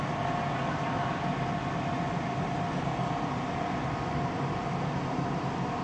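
A machine running steadily: an even, engine-like drone with a steady whine held above it.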